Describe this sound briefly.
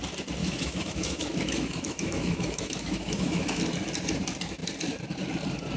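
N scale model freight train running on the track: a steady hum with continual small clicks and rattles from the passing cars.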